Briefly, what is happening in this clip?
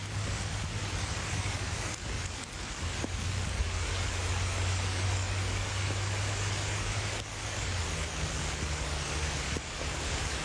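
Steady rain falling on a wet paved path and the surrounding leaves, an even hiss with a low steady hum underneath.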